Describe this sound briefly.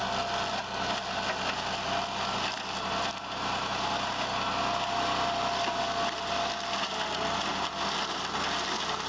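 BCS 749 walk-behind tractor's Honda gas engine running under load, driving a Berta 26-inch flail mower that chops through dry cornstalks.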